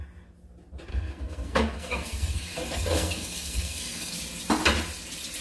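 Kitchen tap running into a sink, a steady hiss of water that starts about a second in, with a couple of knocks from something being handled in the sink.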